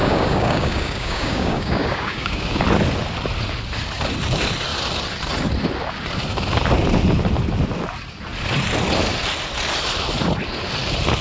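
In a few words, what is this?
skiing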